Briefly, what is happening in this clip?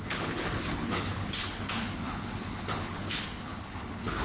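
Automatic container filling and capping machine running.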